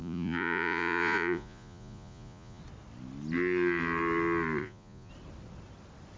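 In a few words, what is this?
cattle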